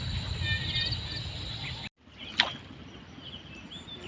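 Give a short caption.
Birds chirping over faint outdoor background noise.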